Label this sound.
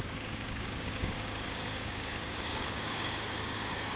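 pickup truck engine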